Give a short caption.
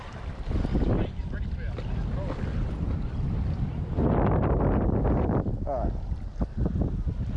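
Wind buffeting the camera microphone: a heavy low rumble throughout.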